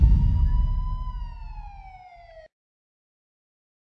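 A single siren wail that rises a little and then slides down in pitch over a fading low rumble, cutting off abruptly about two and a half seconds in.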